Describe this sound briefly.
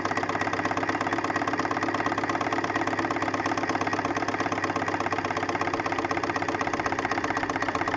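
A 3-inch scale Case steam traction engine runs at a steady pace while being driven, making a continuous, fast, even mechanical beat from its engine and gearing.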